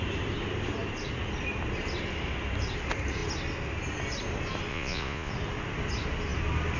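Small birds chirping repeatedly in short, high, falling notes over a steady low background rumble.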